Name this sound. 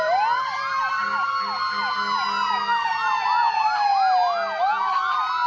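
siren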